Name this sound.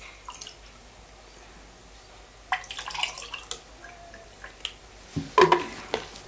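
water pouring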